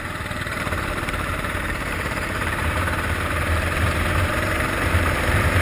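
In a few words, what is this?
kart engine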